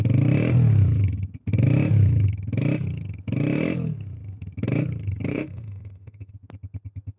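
Honda CG125's single-cylinder four-stroke engine, with a freshly refitted silencer, idling and then blipped up about six times before settling back to an even idle near the end: a perfectly smooth sound.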